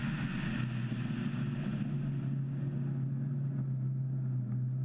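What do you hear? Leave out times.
Cobalt 263's MerCruiser 496 8.1-litre V8 sterndrive running steadily at cruise, with wind and water rushing over the bow-mounted camera.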